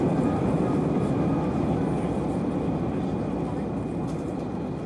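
Jet aircraft engine noise: a steady, even roar, heaviest in the low range, that slowly fades over the few seconds.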